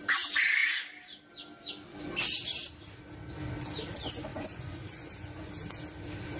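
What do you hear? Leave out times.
Male quail calling over and over, mixed with the chirping of other small birds, with a few short lulls. A steady low hum runs underneath.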